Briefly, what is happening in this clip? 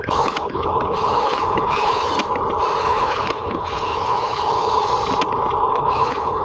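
Huina RC dump truck's small electric motors whirring steadily as it drives and works its tipper bed, with scattered clicks and scrapes of dirt and grit under the wheels and in the bed.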